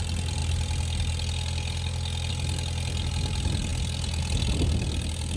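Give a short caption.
1953 Farmall tractor's four-cylinder engine running steadily at an even, low pitch as the tractor grades a driveway with a blade hitched behind.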